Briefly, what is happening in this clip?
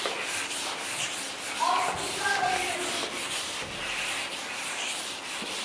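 Chalkboard eraser rubbing across a chalkboard in repeated short strokes, wiping off chalk writing.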